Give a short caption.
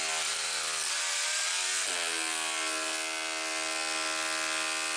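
Electric power chisel (demolition hammer) pounding its chisel bit into a stone floor, a continuous rapid hammering with a buzzing pitch. The pitch dips briefly and climbs back several times.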